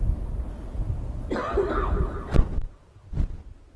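Handheld microphone being passed from hand to hand: low rumbling handling noise, then a person coughing into it about halfway through, followed by a sharp knock and several loud thumps on the microphone.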